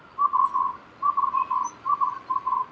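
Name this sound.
whistling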